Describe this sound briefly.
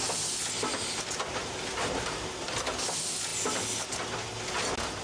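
Mesys Muller chequebook production machine running.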